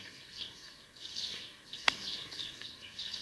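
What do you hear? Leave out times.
Many small birds chirping and twittering together in a dense, unbroken chorus.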